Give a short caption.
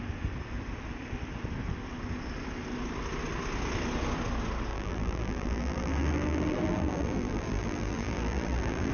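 Wind rumbling on a head-mounted camera's microphone while cycling along a busy road, with traffic including a double-decker bus close alongside.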